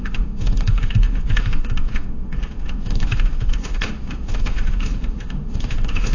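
Typing on a computer keyboard: a run of quick, irregular keystrokes with a brief lull about five and a half seconds in.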